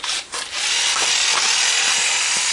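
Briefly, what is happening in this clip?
Scraping and rubbing against a corrugated FRP roof panel during repair work on a hole in it.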